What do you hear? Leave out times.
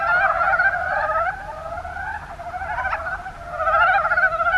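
A chorus of mountain brown frogs (Rana ornativentris) calling: many short croaks overlapping without a break.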